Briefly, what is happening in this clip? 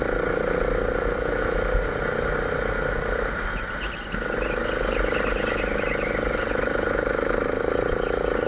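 Go-kart engine running at a steady high note under throttle, heard close up from a camera on the kart. It dips briefly a few times.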